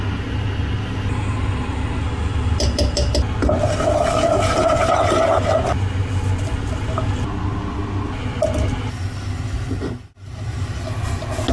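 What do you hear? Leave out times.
A spoon clicks several times against a frying pan.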